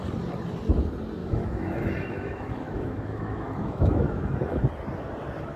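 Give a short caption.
Distant artillery shelling picked up on a phone microphone: a steady low rumble.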